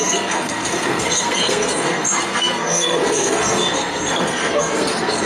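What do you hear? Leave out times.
Chain conveyors of a Storti log sorting line running: a steady metallic rattle full of small clicks.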